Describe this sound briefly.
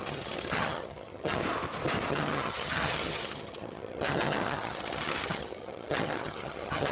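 Aerial fireworks firing in quick succession.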